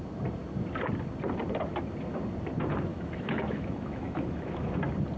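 Wind rumbling on the microphone, with small waves irregularly lapping and splashing at the water's edge.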